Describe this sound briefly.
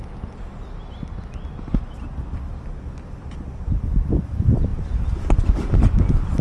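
Footsteps walking on grass.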